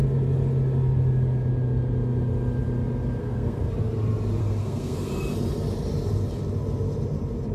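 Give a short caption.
Car engine running and tyre noise from inside the cabin while driving, a steady low hum whose pitch steps up and down a few times.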